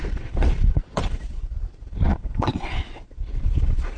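Bare feet scuffing and bodies thudding on judo mats as a partner is taken down with a back step and slice. There are several soft knocks and one sharp slap about two and a half seconds in.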